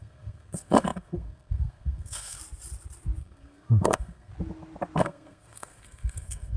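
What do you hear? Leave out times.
Dry straw and grass rustling and wet mud squelching as a hand presses and shifts in the mud beside an eel hole, in about five short separate bursts.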